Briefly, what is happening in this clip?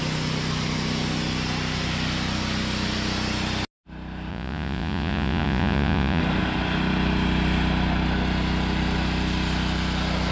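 Small engine running at a steady speed.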